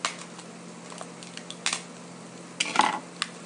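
Scissors snipping open a plastic blind-bag packet: a few sharp snips, with a louder crinkling cluster about two and a half seconds in.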